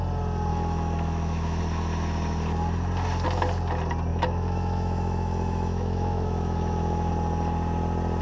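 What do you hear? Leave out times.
Takeuchi TB014 mini excavator's diesel engine running steadily, close to the machine, while the bucket scrapes across gravel. A few sharp knocks of the bucket come through.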